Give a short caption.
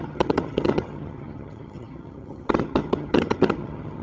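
Fireworks exploding in rapid volleys.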